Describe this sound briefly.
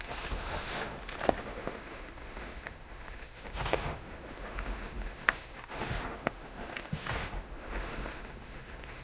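Fingers pressing and squeezing into a heap of powdery gym chalk, making soft, irregular crunches and crackles.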